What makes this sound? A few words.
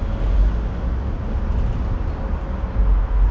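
wind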